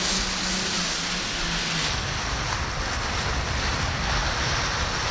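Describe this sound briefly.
Surf washing and wind buffeting the microphone.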